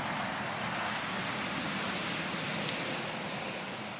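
A passing car: steady tyre and engine noise with a low hum underneath, easing off slowly near the end.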